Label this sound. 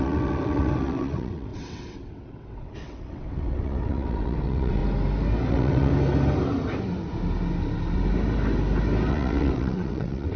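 garbage truck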